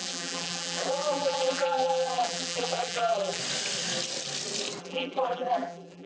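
Water running steadily from a mixer tap into a sink basin, the hot water coming through. It stops near the end.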